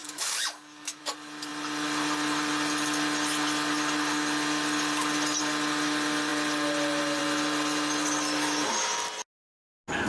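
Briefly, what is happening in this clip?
Pneumatic impact wrench hammering lug nuts off a car wheel, in several separate runs with pauses between them.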